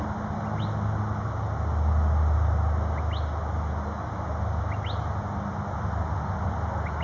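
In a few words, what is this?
bird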